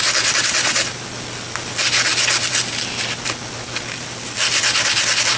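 Small metal switch contact disc scrubbed against a red abrasive pad, cleaning corrosion off it. It comes in three spells of rapid back-and-forth scratching strokes: at the start, in the middle, and near the end.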